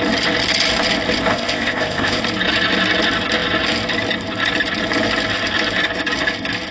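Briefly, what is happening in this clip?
Tetras microlight's engine humming steadily at idle.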